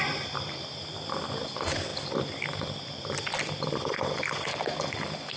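A hand stroking a cat's fur close to the microphone: irregular soft crackles and clicks, thickest from about three seconds in.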